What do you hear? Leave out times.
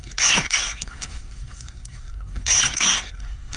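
Battery-powered electric pruning shears cutting grapevine canes: a short, high motor whine with each snip of the blade.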